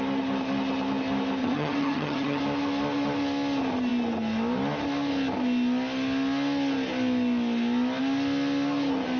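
Shelby GT350 Mustang's flat-plane-crank V8 held at high revs for a burnout, its note steady with small wavers and a brief dip about four seconds in.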